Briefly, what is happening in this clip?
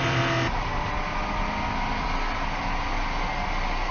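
Onboard sound of a prototype race car at speed: the engine running with a steady rush of wind and road noise.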